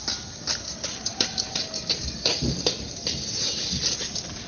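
Hot sand and chickpeas being stirred and scraped around a wok with a bundle of thin sticks: a gritty, rasping hiss with many small sharp clicks, the sound of chickpeas dry-roasting in sand.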